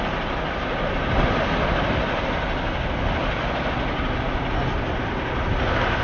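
Steady low rumble of a running motor vehicle.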